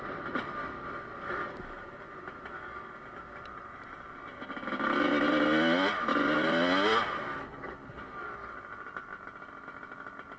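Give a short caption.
Dirt bike engine accelerating hard.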